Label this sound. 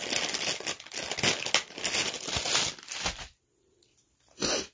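crinkling material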